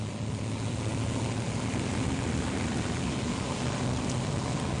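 Car engines in a convoy of street machines driving past close by: a loud, steady low drone.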